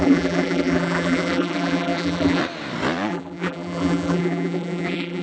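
Motocross dirt bike engines revving hard on the track. About three seconds in, the revs drop and climb back up.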